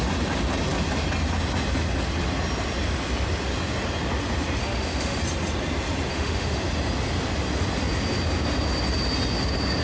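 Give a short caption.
Loaded CSX freight cars rolling past on a curve, with a steady rumble and wheel clatter.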